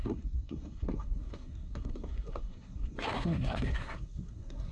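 Fishing kayak on choppy water: a steady low rumble of wind and water against the hull, with scattered small knocks of gear being handled and a brief rush of noise, like a splash, a little after three seconds in.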